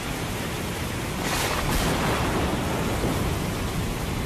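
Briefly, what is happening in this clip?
Heavy rain falling steadily in a thunderstorm, with several sudden thunder cracks and low rolling thunder rumbles through it.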